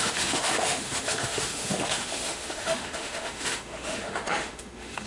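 A measuring cup scooping flour from a paper flour bag: crinkling, rustling paper with scraping and small knocks, busiest in the first half.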